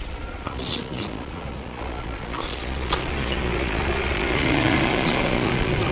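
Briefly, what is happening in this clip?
Close-up sound of a person chewing spicy noodles, with short wet mouth smacks and clicks.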